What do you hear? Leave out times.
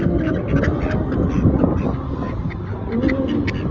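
Mallard ducks quacking close by.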